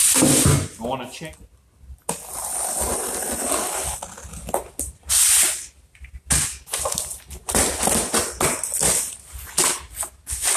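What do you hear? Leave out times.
Crumpled packing paper and a plastic bag rustling and crinkling in irregular bursts as a cardboard box is unpacked by hand.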